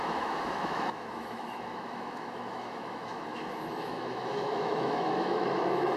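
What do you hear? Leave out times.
A motor vehicle passing.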